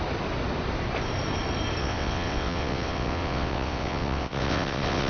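Steady city traffic noise on wet streets: a hiss of tyres and engines on a wide avenue. About four and a half seconds in it drops out for a moment and comes back louder.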